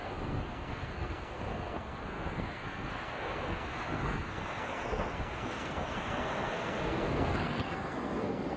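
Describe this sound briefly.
Whitewater rapids rushing and splashing around a packraft, with water and wind buffeting the camera microphone as a heavy low rumble.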